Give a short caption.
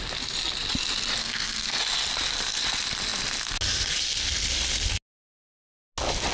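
Pig intestines sizzling on a hot stone slab over a wood fire, a steady hiss with many sharp crackles.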